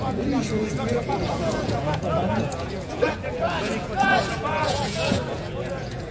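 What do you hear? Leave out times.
Men's voices talking and calling out at an open-air football pitch.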